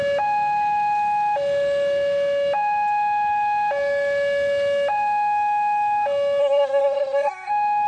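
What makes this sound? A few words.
crossing siren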